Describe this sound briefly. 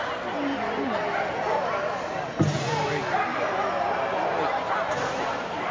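A dog barking and yipping at intervals as it runs an agility course, over a steady background of echoing voices in a large indoor arena.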